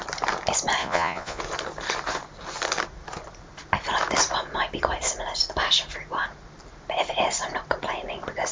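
A woman whispering close to the microphone, with a cardboard box handled near it, giving scattered sharp clicks and rustles.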